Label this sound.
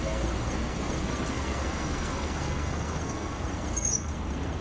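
wind noise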